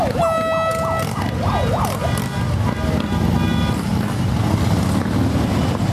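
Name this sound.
siren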